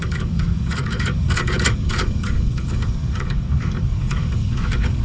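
Light metallic clicks and scraping from a new outer tie rod end being turned by hand on the threads of a 2009 Ford Fusion's steering linkage. The clicks come quickly for about the first two seconds, then only now and then, over a steady low rumble.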